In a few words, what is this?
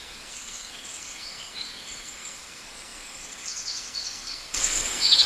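birds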